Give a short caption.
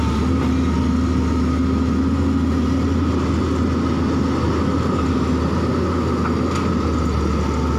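JCB crawler excavator's diesel engine running steadily as the machine travels on its tracks through mud, with a whine that rises and falls in pitch over the engine.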